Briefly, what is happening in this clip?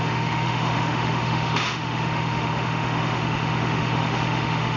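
Fire apparatus diesel engine running steadily at the fireground, with a constant whine over its drone.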